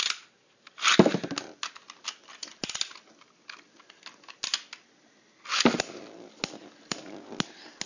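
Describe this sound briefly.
Two metal-wheeled Beyblade spinning tops clattering in a plastic stadium bowl.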